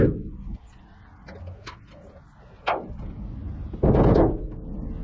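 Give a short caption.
A small hammer striking a punch to drive a hood seal's ribbed push-in clips up into the underside of a steel truck hood.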